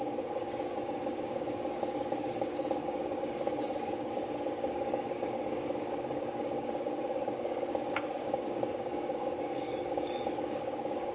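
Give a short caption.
A steady machine hum running throughout, with short clusters of light metallic clinks and rattles as aluminium engine parts are handled and set down.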